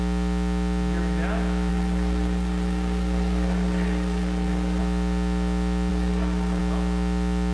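Steady electrical mains hum with a stack of overtones on the sound system's feed, with faint low voice sounds a few times.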